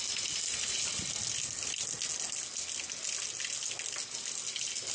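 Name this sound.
water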